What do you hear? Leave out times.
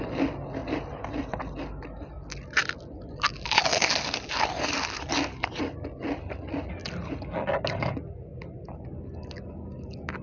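Crunching and chewing of crispy snacks (ridged potato chips, crispy tubes and rolled wafers).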